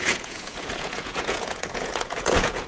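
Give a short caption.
Plastic wrapping crinkling and rustling as a long wrapped rear-spoiler part is lifted and handled, with sharp crackles now and then.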